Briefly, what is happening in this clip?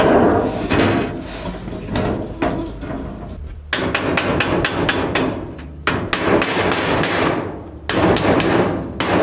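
Runs of hammer strikes on a sheet-steel roofing panel.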